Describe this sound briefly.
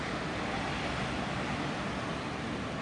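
Busy city-centre road traffic: buses and cars running and passing in a steady wash of engine and tyre noise.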